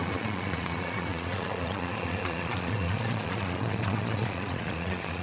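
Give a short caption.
Band sawmill running and cutting through wooden planks.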